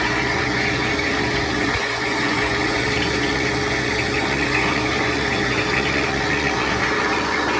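Steady electric hum of aquarium pumps with an even hiss of air bubbles from a bubble curtain. The sound dips briefly about one and a half seconds in.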